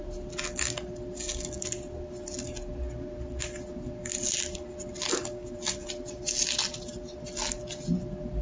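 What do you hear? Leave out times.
Mandarin orange peel being torn off by hand.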